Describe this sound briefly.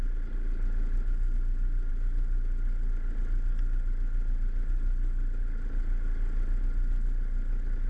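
Snowmobile engine idling steadily.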